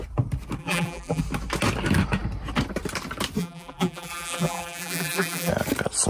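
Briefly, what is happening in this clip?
A plastic storage tote being handled: a run of sharp, irregular clicks and knocks as its clear hinged plastic lid is moved and lifted open.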